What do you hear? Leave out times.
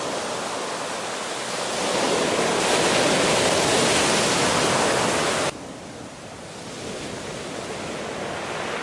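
Surf breaking and washing up the shore in loud swells.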